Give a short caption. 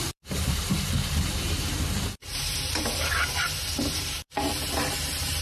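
Fish and onion masala frying with a sizzle in a nonstick kadhai, while a steel spatula stirs and scrapes against the pan.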